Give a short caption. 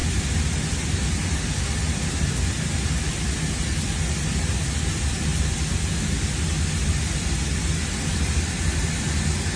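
Steady cabin noise inside a Boeing 747 airliner in flight: an even low rumble from the engines and airflow with a hiss over it, unchanging throughout.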